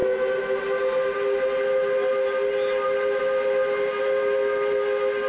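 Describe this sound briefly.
Steam locomotive whistle blowing one long, steady blast, sounding several notes together as a chord.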